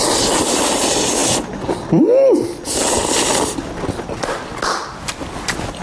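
A man slurping ramen noodles and then broth in long, noisy sucking draws, with a short rising-and-falling hum of appreciation between them. A few sharp clicks of utensils follow near the end.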